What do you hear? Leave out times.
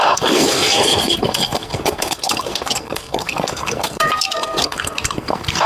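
Close-miked eating sounds: chewing, lip smacks and repeated slurps of saucy food from a bowl, with light clinks of chopsticks against the metal bowl.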